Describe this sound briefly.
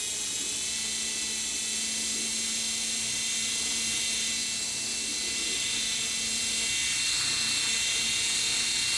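Falcon 3D electric RC helicopter spooling up.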